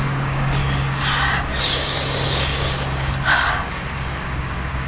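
A person breathing hard through the open mouth, a few hissing breaths with the longest about a second long near the middle, reacting to the burn of extremely spicy chips; a low steady hum underneath.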